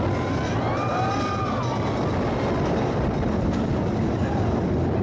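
Roller coaster train running fast along the track, a steady rumble with wind rushing past, and a brief wavering high squeal about a second in.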